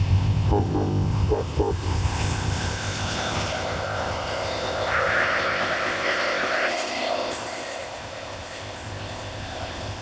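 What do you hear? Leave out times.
Diesel trains rumbling through a station.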